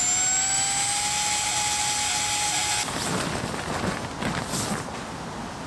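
Flextail Gear Zero mini electric air pump running as it inflates a sleeping mat: a steady motor whine that rises slightly in pitch, then cuts off about three seconds in. After that come quieter rustling and a few light knocks as the pump and mat are handled.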